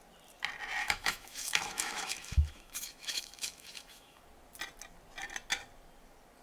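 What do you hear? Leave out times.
Fingers working yellow slime into a tray of plastic fuse beads and water beads: beads clicking and rattling against each other and the plastic tray, with sticky crackling of the slime.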